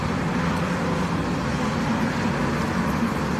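Steady road traffic noise from passing cars on a city street, picked up by a phone's microphone.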